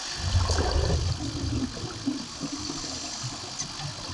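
Underwater sound in a diving pool: a steady low rumble with irregular bubbling from the divers' exhaled air.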